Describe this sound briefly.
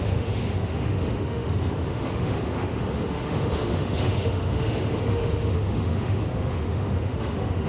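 A New York City Subway train rolling along the platform: a steady, loud rumble of wheels on rail with a faint steady motor hum and occasional light clicks.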